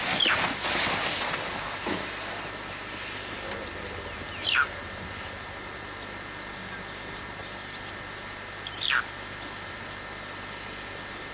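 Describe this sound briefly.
African bush elephant bulls sparring.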